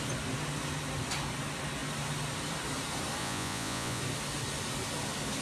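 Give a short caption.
Steady roaring hiss of gas brazing torches burning in a robotic brazing cell, with a steady machine hum underneath.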